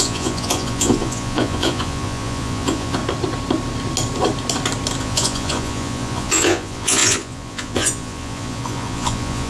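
Small metallic clicks and taps of a small screwdriver turning out the tiny screws that hold the film-advance shaft bush on an old Kodak Retina camera's top plate. A few sharper clicks come about six and a half seconds in.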